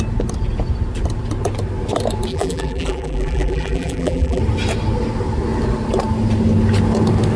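A steady low hum, like a motor running, with scattered light clicks and crackles throughout and two sharper clicks about two seconds in.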